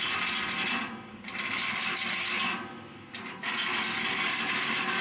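Rope rasping and rattling as a bucket is let down on it into an old stone well, in three long pulls.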